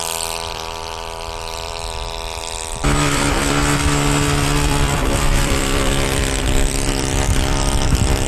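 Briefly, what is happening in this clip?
Radio-controlled biplane's O.S. FS-40 four-stroke model engine, converted to run on gasoline, running at a steady high throttle.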